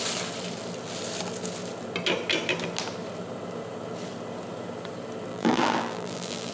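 Pot of butternut squash and pork soup bubbling steadily at a boil, with knocks and scrapes as sliced pork is moved off a wooden chopping board into a plastic tub; the loudest is a sharp knock about five and a half seconds in.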